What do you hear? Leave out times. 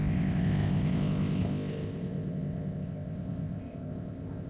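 A motor vehicle passing close by on the road.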